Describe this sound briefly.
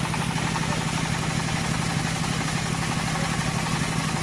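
Homemade bandsaw sawmill running as its blade rips lengthwise through a teak log.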